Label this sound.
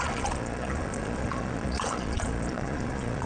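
pouring water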